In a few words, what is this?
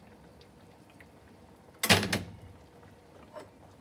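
frying pan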